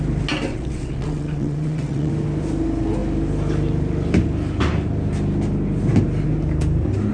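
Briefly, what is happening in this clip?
Diesel engine of an Alexander Dennis Enviro 200 single-deck bus running at idle, heard from inside the bus, with a few sharp knocks and clicks.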